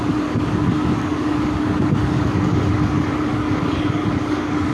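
Steady mechanical hum with one constant low tone, like a room fan or air conditioner running, and two soft thumps, about half a second in and near the middle.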